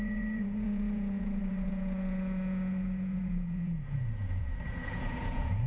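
Motorcycle engine running at steady revs over a low rumble of road and wind. About four seconds in the engine note falls away, and it climbs again near the end, with a brief rush of noise just before.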